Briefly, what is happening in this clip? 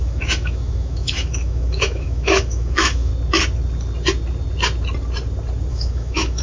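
A mouthful of raw bell pepper sandwich being chewed.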